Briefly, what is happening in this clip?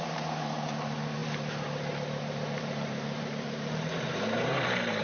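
Lamborghini Gallardo LP570-4 Superleggera's V10 running at low revs through its Quicksilver Supersports exhaust as the car moves off, a steady drone.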